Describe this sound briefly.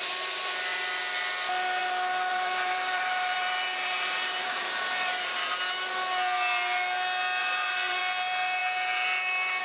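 A few light clicks as the tool is set up.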